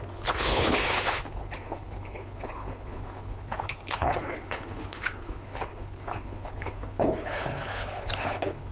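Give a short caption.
Close-miked eating of spicy jjolmyeon noodles and grilled pork belly rolls.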